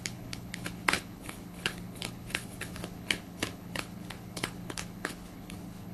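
A deck of tarot cards being shuffled by hand: a quick, irregular run of soft card slaps and clicks, a few a second.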